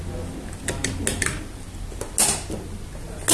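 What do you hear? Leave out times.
Mechanical switching clicks of a modular circuit breaker, a wall push-button switch and a Chint impulse relay.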